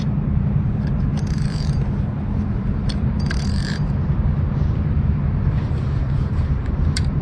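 Fishing reel being cranked in two short bursts, its gears whirring, with a few sharp clicks, over a steady low rumble.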